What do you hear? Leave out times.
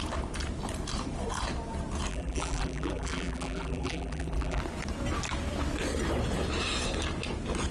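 People eating: chewing and biting, with metal chopsticks and spoons clicking against brass dishes in many short, sharp clinks.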